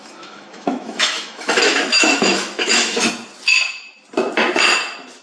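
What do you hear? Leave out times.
Metal parts of an Alfawise U30 Pro 3D printer's aluminium frame clinking and knocking as they are handled and lifted.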